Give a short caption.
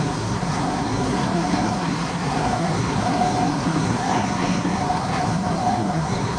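Harbourcat ferry's diesel engines running steadily under way, a droning hum with a high whine.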